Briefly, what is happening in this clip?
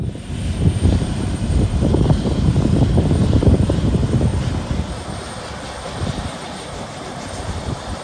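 Convair 580 turboprop airliner running up its engines on the ground: a low rumble with a thin steady high whine.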